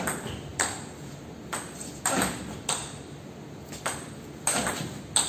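Table tennis rally: the ball clicking off the rubber-faced paddles and bouncing on the table in turn, about two sharp ticks a second, each echoing briefly in the large hall.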